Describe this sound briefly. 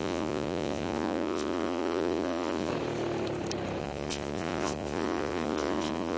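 Race quad (ATV) engine running hard under load, its pitch rising and falling continually with the throttle over rough desert track. Scattered sharp clicks sound over the engine.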